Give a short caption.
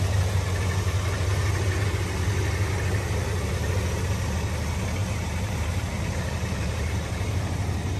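Ford 460 cubic-inch big-block V8 with a four-barrel carburettor idling steadily, heard from the open engine bay.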